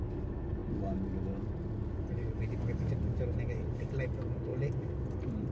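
Steady low rumble of a car's engine and tyres heard from inside the cabin while driving, with voices talking over it.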